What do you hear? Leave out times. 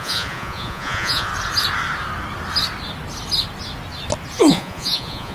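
Birds chirping over a steady outdoor hiss.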